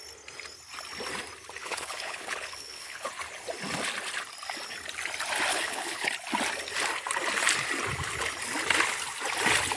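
Shallow muddy creek water splashing and sloshing as a round fishing sieve is swept through it and the weedy bank is beaten to drive small fish into it. The splashing gets louder about halfway through.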